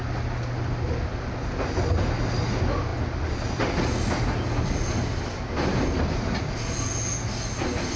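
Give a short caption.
Tsurumi Line electric train running, heard from inside the carriage: steady running noise and low hum, with the clack of wheels over rail joints.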